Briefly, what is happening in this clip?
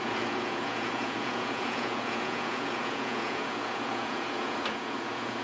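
Metal lathe running steadily: a continuous mechanical hum with several constant tones over it.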